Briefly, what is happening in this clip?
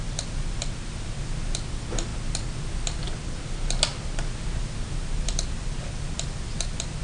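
Irregular sharp clicks of a computer mouse and keyboard in loose clusters.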